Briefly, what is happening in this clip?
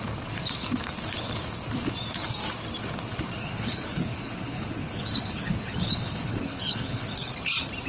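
Birds chirping in the trees.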